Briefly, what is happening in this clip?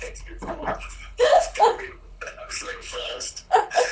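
Indistinct speech: voices talking with no clear words.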